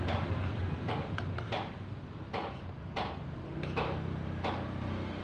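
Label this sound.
cutlery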